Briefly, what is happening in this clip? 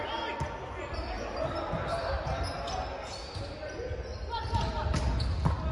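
Indoor volleyball play in a large gymnasium: thuds of the ball being hit and bouncing on the hardwood court, mixed with players' voices calling out, all echoing in the hall.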